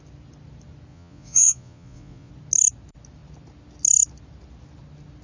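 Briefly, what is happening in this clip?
Gom-gwitturami cricket (곰귀뚜라미) calling at 23 °C.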